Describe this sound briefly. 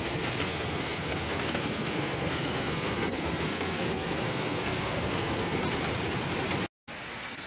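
Steady rush of a heavy downpour.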